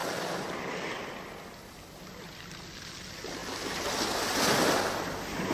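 Sea waves washing onto the shore, the surf swelling and falling back every few seconds, with the loudest wash about four and a half seconds in.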